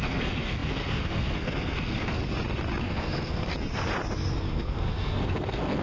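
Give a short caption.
Steady, heavy wind rumble on the microphone of a camera moving along a road, over the running of motorcycle and scooter engines.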